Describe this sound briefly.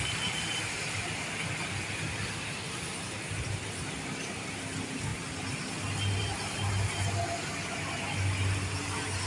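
Road traffic on a wet street: motorcycles and an auto-rickshaw passing over a steady hiss.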